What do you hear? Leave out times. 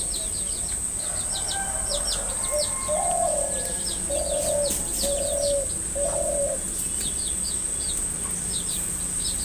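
Aseel chickens pecking grain off a concrete floor: sharp pecking taps.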